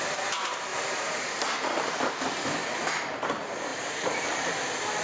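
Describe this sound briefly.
Beetleweight combat robots fighting: a spinning weapon runs with a steady whirring motor noise, and scattered sharp metal hits and clatters come as the robots collide.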